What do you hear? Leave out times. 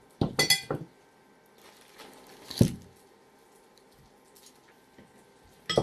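Kitchen utensils and dishes clattering.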